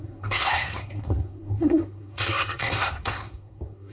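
Cooking utensil scraping and knocking against a wok: a longer scrape near the start, then three quick clatters about two and a half seconds in, as a whole cooked chicken is worked out of the pan to be served.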